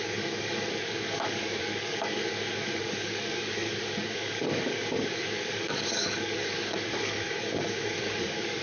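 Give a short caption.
Kitchen knife cutting peeled potatoes into chunks on a cutting board.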